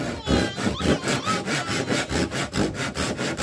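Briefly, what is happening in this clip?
Hand saw cutting through a green bamboo pole with fast back-and-forth strokes.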